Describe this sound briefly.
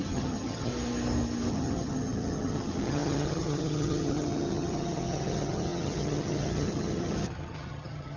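Engine of a WaterCar H1 Panther amphibious Hummer running hard as it speeds across the water, with water rushing past.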